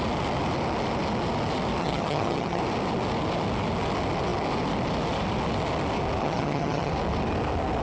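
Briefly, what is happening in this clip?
Trains passing at close range: the steady, continuous noise of wagon wheels running over the rails as long trains of coaches and freight wagons roll by.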